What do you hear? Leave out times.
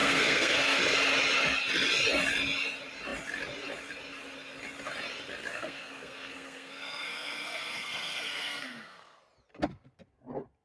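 Electric hand mixer running steadily, its beaters mixing cream cheese and salsa into a dip.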